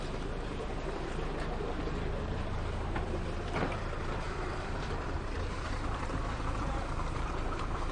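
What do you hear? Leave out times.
Boat engine idling steadily, a low even rumble.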